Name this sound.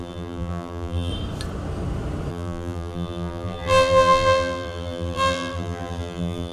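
vehicle horn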